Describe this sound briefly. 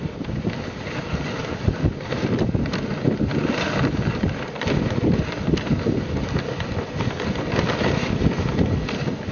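Wooden dog sled sliding over snow: a continuous scraping hiss with irregular knocks and rattles as it runs over bumps, mixed with wind on the microphone.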